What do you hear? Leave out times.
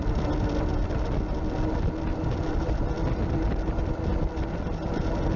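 Road noise from a Max II 6x6 amphibious ATV being flat towed on pavement at road speed: a steady low rumble of tyres and wind, with a faint hum and small rattles throughout.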